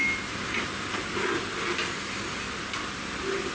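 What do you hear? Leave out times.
A few light clicks and taps, irregularly spaced, of a metal square being set against the CNC router's aluminium column while it is checked for square.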